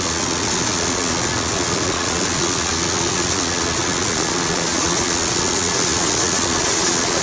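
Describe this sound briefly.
Vegetable washing machine running.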